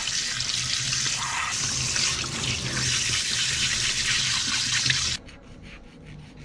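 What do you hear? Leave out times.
Tap water running from a spray faucet into a stainless steel sink, splashing over a gutted fish being rinsed by hand.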